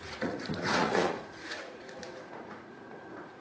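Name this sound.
masking tape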